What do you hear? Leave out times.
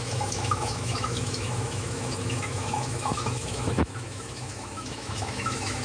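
Water running and splashing steadily through the plastic basins, chutes and pipes of a toy water-run.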